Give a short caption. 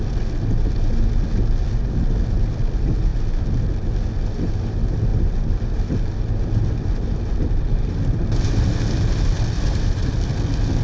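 A car driving through rain, heard from inside the cabin: a steady low road rumble with the hiss of rain and tyres on the wet road.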